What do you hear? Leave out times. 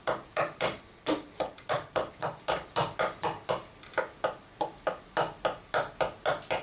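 A hard biscuit stabbed rapidly on a tabletop between spread fingers, knife-game style.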